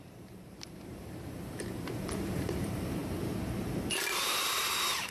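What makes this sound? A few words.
impact wrench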